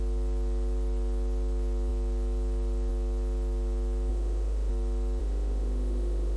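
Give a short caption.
Steady electrical mains hum with a stack of even overtones over a light hiss. Nothing else sounds.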